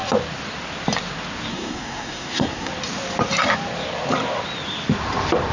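Chinese cleaver chopping peeled potatoes on a thick wooden chopping board: single sharp knocks at uneven spacing, about one a second. A steady low rumbling noise comes in near the end.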